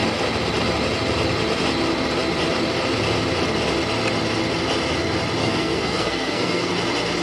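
Steady machine-like hum and hiss that holds at one level without a break.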